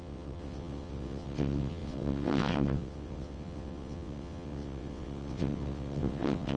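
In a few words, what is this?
windscreen wiper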